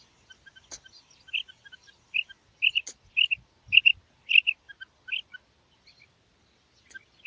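Female rain quail calling: short high chirps in quick series, about two a second at their busiest, with softer lower notes between them. There is a lull near the end, and a couple of sharp clicks.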